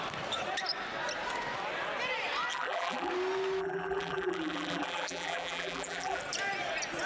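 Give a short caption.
Basketball game sound: a ball dribbling on a hardwood court with short clicks and knocks, over the steady chatter of an arena crowd.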